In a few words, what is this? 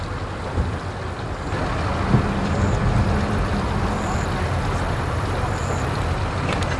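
engine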